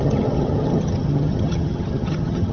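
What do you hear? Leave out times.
Close-miked chewing of a sub sandwich and Sunchips multigrain chips.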